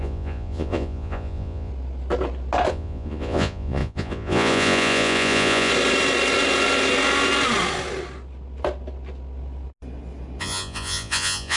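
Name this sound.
food processor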